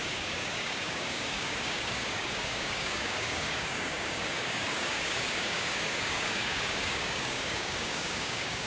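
Large mountain waterfall, its water cascading down a rocky gorge: a steady rush of falling water.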